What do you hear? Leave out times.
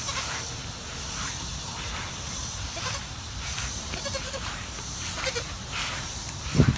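Young goat kid giving a few short bleats.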